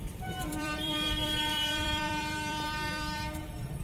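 A horn sounding one long, steady blast of about three seconds, over the rumble of a passing train.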